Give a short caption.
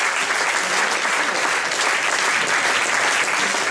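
Audience applauding.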